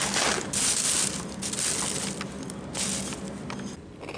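Thin plastic carrier bag and snack packets rustling and crinkling as they are handled, loudest in the first second or two and dying away.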